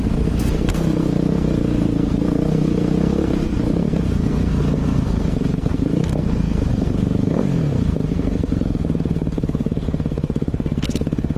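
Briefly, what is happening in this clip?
2006 Yamaha 250 dirt bike's engine running hard on a trail ride, its pitch rising and falling over and over as the throttle is opened and rolled off.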